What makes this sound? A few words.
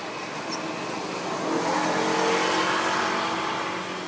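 monkey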